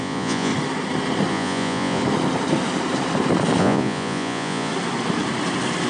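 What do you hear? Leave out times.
John Deere tractor running steadily while pulling a McHale round baler that is picking up and baling haylage, with repeated knocks from the baler over the engine.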